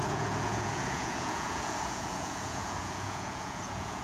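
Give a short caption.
Road traffic on a city street: cars passing with tyre and engine noise.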